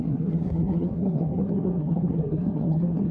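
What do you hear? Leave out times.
Steady rolling rumble of a gravity luge cart running down a concrete track.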